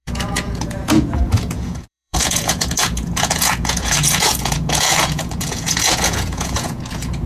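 Foil trading-card pack wrapper crinkling and tearing as it is ripped open: a run of sharp crackles, after a single click about half a second in.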